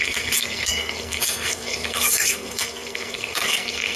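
Bay leaves sizzling in hot oil and melted butter in a stainless steel pan, with irregular small crackles and pops and a light scrape of a metal spatula.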